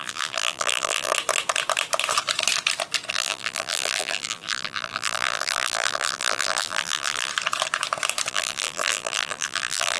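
Rapid, irregular close-up tapping and clicking of fingers near the microphone, many small sharp clicks a second with brief uneven pauses, like ASMR tapping.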